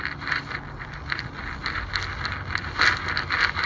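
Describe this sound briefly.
Harsh noise performance through a PA.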